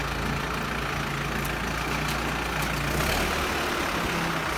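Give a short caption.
Bull HD96 backhoe loader's diesel engine running steadily at low revs, its pitch shifting up and down a few times as the loader works.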